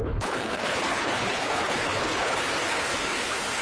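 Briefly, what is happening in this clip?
Loud, steady rushing noise of the Proton-M rocket's first-stage engines at liftoff.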